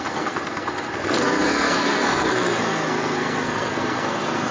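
Generac IQ3500 inverter generator's electric starter cranking its engine, which catches about a second in, revs up briefly, then settles into a steady run on choke with no load.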